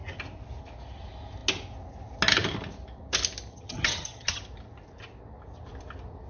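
Sharp metallic clinks and scrapes of needle-nose vise grips and a large flathead screwdriver working against a drum brake's shoe spring as it is pried off. The clinks are scattered, with the loudest cluster about two seconds in and a few more strong ones over the next two seconds.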